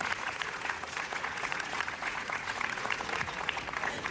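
Applause from a small crowd, many separate hand claps in a steady patter.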